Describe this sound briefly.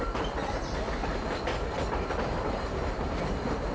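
Narrow-gauge steam train's open carriage running along the rails, its wheels clattering over the rail joints.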